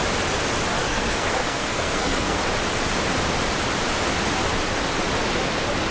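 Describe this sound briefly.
Rushing water: a steady, even hiss.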